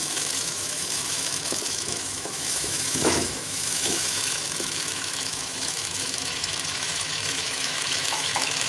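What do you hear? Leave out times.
Chopped tomatoes sizzling in hot oil in a karahi: a steady frying hiss.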